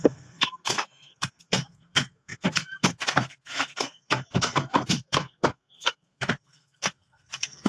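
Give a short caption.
Heavy cleavers chopping meat and bone on wooden chopping blocks, two people striking at once.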